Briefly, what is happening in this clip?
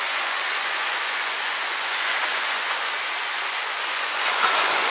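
Small ocean waves breaking and washing up a sandy beach.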